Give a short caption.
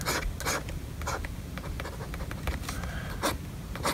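Fountain pen nib faintly tapping and scratching on paper as spots and short strokes are drawn.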